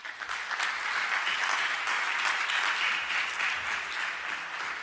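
Audience applauding: the clapping starts suddenly just after the start, swells to full strength within a second or two, and eases a little toward the end.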